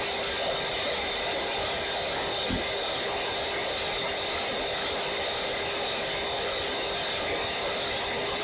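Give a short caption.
Electric hand mixer running steadily, its wire beaters whipping warm eggs and sugar into a foam in a bowl.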